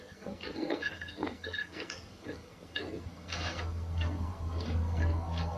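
Crunchy snack chips being chewed close to the microphone: a run of short, irregular crunches. A low hum comes in about halfway through.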